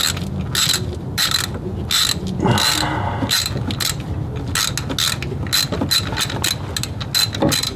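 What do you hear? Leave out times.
Socket ratchet clicking in quick, irregular runs as a spark plug is threaded back into the cylinder head and tightened.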